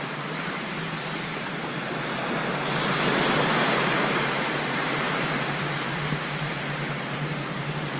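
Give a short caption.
Small waves breaking and washing up a sandy beach.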